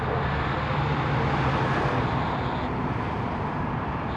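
Airbus A330-243's Rolls-Royce Trent 700 jet engines running at low taxi thrust: a steady roar that swells slightly a second or so in.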